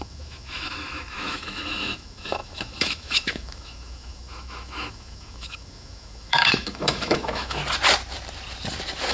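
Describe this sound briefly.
Hand carving chisel paring shavings from the inside of a cypress toy canoe hull: a run of short, irregular scraping cuts.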